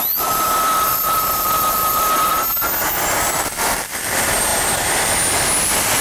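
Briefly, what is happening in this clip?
Turbojet engine of an RC model jet running on a static thrust test.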